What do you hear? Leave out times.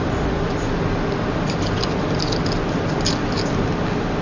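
Hands squeezing and handling a soft foam ice-cream-cone squishy toy.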